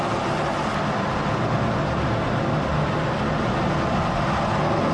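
Steady engine and airflow noise heard inside a fighter jet's cockpit in flight, an even rushing sound with a low hum beneath it.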